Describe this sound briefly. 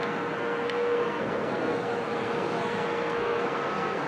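Embraer regional jet's turbofan engines rolling out on the runway just after landing: a steady rushing with a faint engine whine that slowly falls in pitch as the jet slows.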